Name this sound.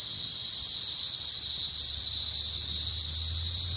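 insects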